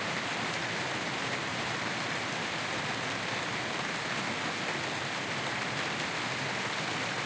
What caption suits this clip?
Slight EQ (2 DB highs and Low Cut).